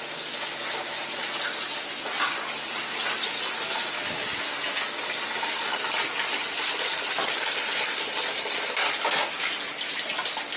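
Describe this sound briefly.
Steady rushing hiss.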